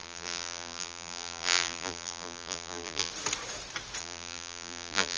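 Scattered sharp clicks and knocks, with two short scraping rustles about one and a half seconds in and near the end, from a hand handling the plastic case of a Tandy Color Computer.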